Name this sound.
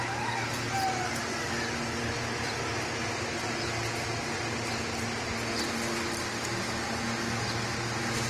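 rooster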